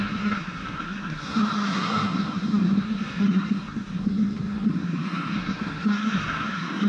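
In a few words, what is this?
waves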